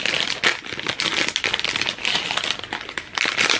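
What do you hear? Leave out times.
Plastic wrapper of an ice cream bar crinkling and tearing as it is pulled open by hand.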